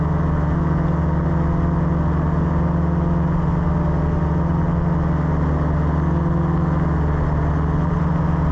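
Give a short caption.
Paramotor trike's engine and propeller running steadily in flight, a loud continuous drone.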